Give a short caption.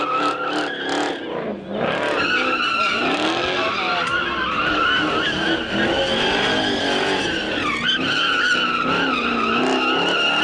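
Car tires squealing steadily as a car drifts and slides, with the engine revving up and down beneath.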